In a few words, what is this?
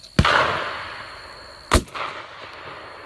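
shotgun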